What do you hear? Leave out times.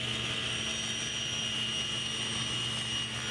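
Table saw with its blade tilted to about 8 degrees, bevel-cutting a test strip of wood.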